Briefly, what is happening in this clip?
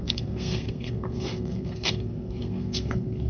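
A man eating a Thai glass-noodle salad (yum woon sen).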